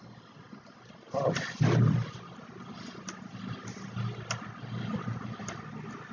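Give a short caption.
Light, scattered keyboard clicks from text being typed, over a steady low room rumble.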